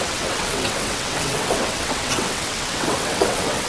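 A few faint, sharp clicks over quiet room tone: chess pieces being set down on a wooden board and a chess clock being pressed during a blitz game.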